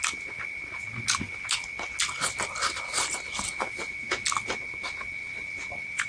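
Close-miked chewing of a mouthful of rice mixed with egg, with a run of sharp wet clicks and smacks between about half a second and four and a half seconds in, the loudest around one and a half seconds in. A faint steady high whine runs underneath.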